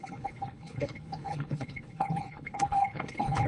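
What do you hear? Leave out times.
A bell on a sleigh horse's harness ringing on and off as the horse trots through snow, over irregular clicking and rattling from the moving sleigh.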